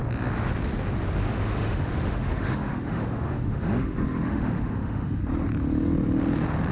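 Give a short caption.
Dirt bike engine heard from the bike itself while racing on a motocross track, revving up and falling back again and again as the throttle is opened and closed and gears are changed.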